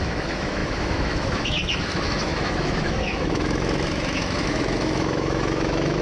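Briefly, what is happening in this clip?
A go-kart's motor running under the driver's own kart, its pitch rising and falling as the kart speeds up on the straights and eases off for corners.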